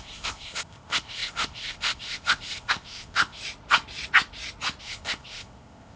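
Dust being cleaned out of the open film chamber of an Alpen-M camera: quick hissing strokes, about three a second, stopping about five and a half seconds in.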